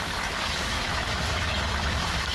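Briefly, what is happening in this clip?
Pieces of tilapia sizzling steadily as they deep-fry in hot oil in a skillet, turning brown and crispy.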